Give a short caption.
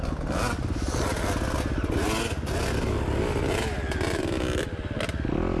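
Yamaha YZ250F dirt bike's single-cylinder four-stroke engine, heard from the rider's helmet while riding, its note rising and falling with the throttle and holding steady in stretches. The bike clatters and knocks over rough trail throughout.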